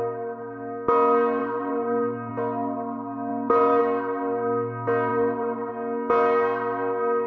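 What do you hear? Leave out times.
Memorial bell tolling slowly and steadily.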